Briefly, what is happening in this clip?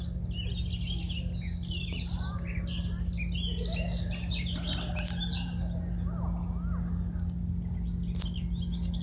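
Small birds chirping and twittering busily over a steady low hum and rumble, with a couple of sharp clicks.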